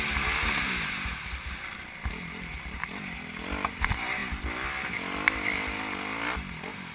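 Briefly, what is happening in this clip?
Motocross bike engine heard from on board, revving up and falling back again and again as the rider accelerates through the gears and rolls off the throttle.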